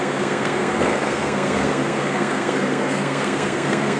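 Steady hiss with a faint low hum and no distinct events: room tone.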